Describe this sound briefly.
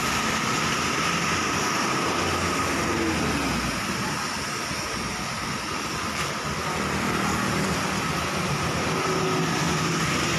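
Road traffic passing on a wet road: a bus, cars and motorcycles drive by with engine noise and tyre hiss, swelling and fading as each one passes.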